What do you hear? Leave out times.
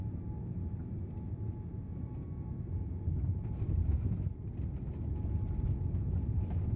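Cabin noise inside a Boeing 787-8 Dreamliner on landing: a steady low rumble with a faint constant whine.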